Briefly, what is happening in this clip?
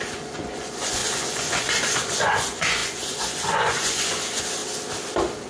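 Gloved hands rubbing a dry spice rub into a rack of raw pork ribs, with soft rustling from the plastic gloves.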